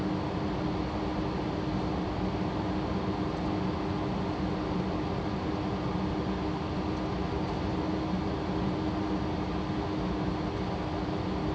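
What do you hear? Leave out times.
Steady cockpit noise of a Cessna Citation Latitude business jet in flight.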